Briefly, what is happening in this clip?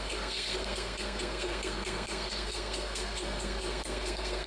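Stiff white motor-winding insulating paper being wrapped by hand around a magnetron's terminal plug: irregular crinkling and rustling with a few sharper clicks, over a faint steady hum.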